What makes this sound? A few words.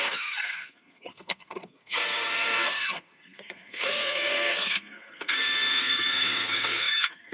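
cordless drill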